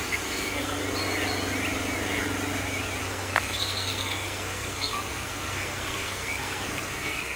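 Several songbirds singing: a busy mix of short chirps and warbling phrases over a steady low hum, with one sharp click near the middle.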